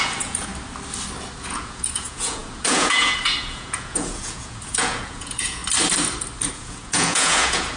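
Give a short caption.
Irregular metal clicks, knocks and scrapes as a mitre gauge and its fitting bolt are worked into the mitre slot of a Makita 2712 table saw's table.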